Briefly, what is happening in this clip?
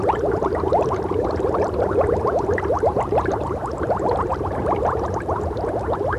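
Aquarium water bubbling: a steady, dense crackle of many small bubbles popping.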